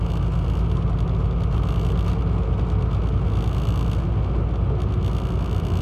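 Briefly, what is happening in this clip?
KiHa 85 diesel railcar's engines running under power as the train pulls away and gathers speed.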